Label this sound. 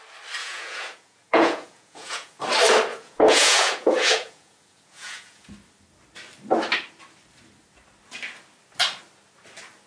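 scraping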